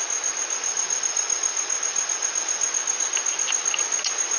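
A cricket trilling steadily, a high-pitched chirp pulsing rapidly and evenly. A few faint ticks come just before a single sharp click about four seconds in.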